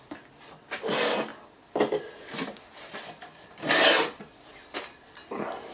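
Metal engine parts being handled on a steel workbench: a few scraping, sliding swells and sharp knocks, with a short metallic ring near the end as the spoked cast flywheel is picked up.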